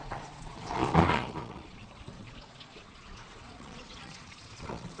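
Water from a garden hose splashing over plucked birds in a metal tray as they are rinsed, with a louder spatter about half a second in.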